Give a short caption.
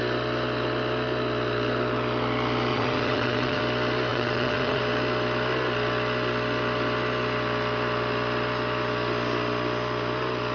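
Small gasoline engine on a Hudson Little Oscar walk-behind band sawmill running at a steady speed, a constant hum as the saw head is pushed along a red oak log cutting a board.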